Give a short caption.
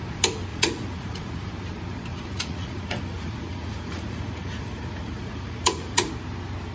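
Sharp metallic clicks from a hand wrench working the bolts of a Ford Super Duty rear differential.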